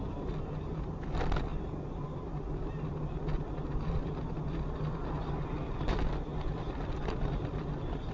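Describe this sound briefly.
A car driving, with steady engine and road noise and a few sharp knocks.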